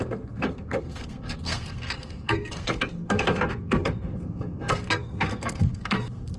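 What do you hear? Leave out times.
Ratchet wrench clicking in short, irregular runs as a nut is run down and tightened on the harness bar's mounting bolt.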